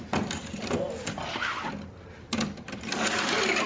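A curtain being pulled open by hand along its track, the runners sliding and rattling in an uneven run with many small clicks.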